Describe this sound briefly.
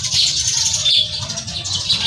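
A small songbird, the kind called pipit in the Philippines, singing in the treetops.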